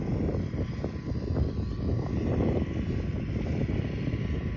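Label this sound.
wind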